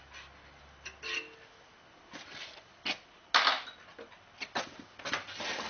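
Light metallic clicks and clinks as a steel valve-seat cutter pilot is handled and pushed into a valve guide in a Willys L-head engine block. The clinks are irregular, with a short scraping rattle near the end.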